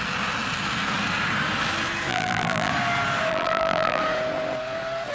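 A Eurofighter Typhoon's twin turbofan engines and a Ferrari Formula One car accelerating flat out from a standing start: a loud, steady roar, with a whine that comes in about two seconds in and falls slightly in pitch.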